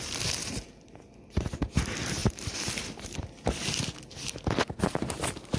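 Thin plastic packing sleeve crinkling and rustling as a laptop is pulled out of it by hand, with scattered sharp crackles and a short lull about half a second in.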